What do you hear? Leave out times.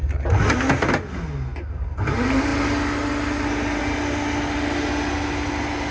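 Wall-mounted hose hairdryer blowing.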